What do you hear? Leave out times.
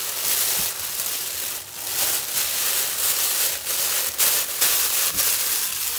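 Aluminium foil crinkling and rustling continuously as it is handled and unwrapped.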